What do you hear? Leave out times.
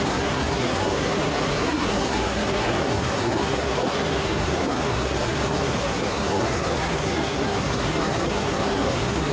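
River in flood after torrential rain, its muddy water rushing down a concrete-block channel and pouring over a low weir. It makes a steady, unbroken rush of water.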